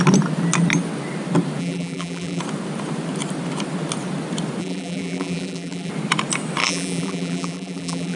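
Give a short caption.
Scattered clicks and knocks from a hand drill and its auger bits being handled and fitted on a tree stump.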